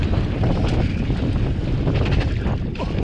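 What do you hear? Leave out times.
Wind buffeting the microphone over the continuous rumble of a hardtail cross-country mountain bike's tyres on a rocky gravel descent, with rapid clatter and knocks as the bike rattles over stones.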